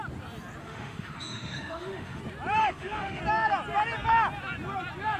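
Overlapping, unintelligible voices of players and sideline spectators calling out on an outdoor soccer pitch, with a few louder shouts in the second half.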